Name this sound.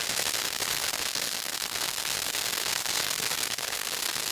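firework fountain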